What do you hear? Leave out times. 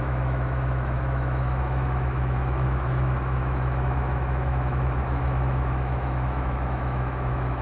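Ursus C-385 tractor's four-cylinder diesel engine running steadily while driving along a road, heard inside the cab as a loud, even low drone.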